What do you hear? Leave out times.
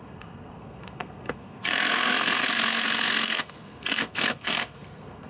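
Impact driver driving long HeadLok structural screws into wooden coop framing.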